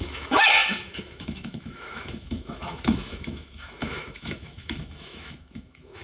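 A small puppy barks: one loud, short bark about half a second in, then a softer one a couple of seconds later.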